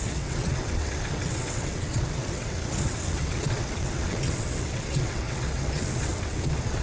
Sound effects > Vehicles
VEHMech-Samsung Galaxy Smartphone, CU Windshield Wipers, Exterior Nicholas Judy TDC
Windshield wipers. Exterior perspective.
Phone-recording, exterior, windshield-wipers